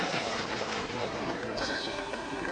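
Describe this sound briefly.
Sea waves washing onto a shore: a continuous rush of water that swells and eases a few times.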